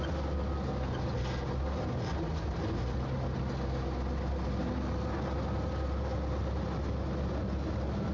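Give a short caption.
Steady running of the engine of Otaki Forest Railway locomotive No. 142, a small narrow-gauge diesel, heard from inside its cab while under way.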